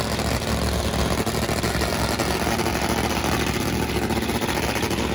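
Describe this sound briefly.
Nitro-burning Top Fuel drag motorcycle engine running at a loud, steady idle.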